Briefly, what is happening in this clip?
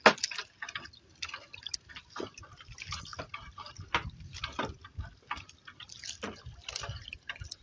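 Water dripping and splashing from a fishing net as it is hauled aboard, with scattered small taps and knocks.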